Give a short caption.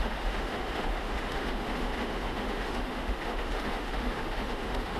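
Steady rain pattering on a window pane, a dense even patter of drops with a constant low rumble underneath.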